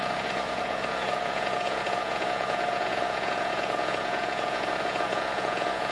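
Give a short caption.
Harbor Freight 800-watt portable generator's small 63cc two-stroke engine running steadily with a fairly high, even note, freshly started for the first time.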